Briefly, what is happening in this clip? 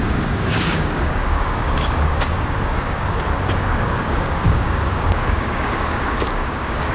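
Steady roar of road traffic, heaviest in the low rumble, with a few faint clicks and knocks over it.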